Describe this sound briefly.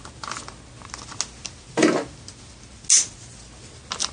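Crinkling and rustling of a plastic MRE blackberry jam pouch being handled, with scattered small clicks.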